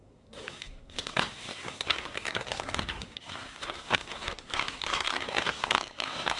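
Thin plastic shopping bag crinkling as hands fold it up and press it flat, a dense run of crackles starting about half a second in.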